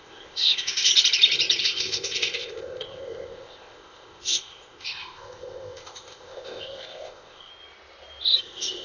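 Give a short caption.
Budgerigars chirping and chattering in quick, irregular short calls while they feed, with bursts of wing flapping as birds flutter up and land.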